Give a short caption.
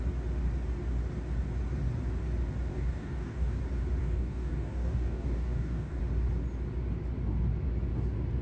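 Steady running noise heard inside a moving light rail car: a low, even rumble of the car's motors and wheels on the rails, with no distinct knocks or signals.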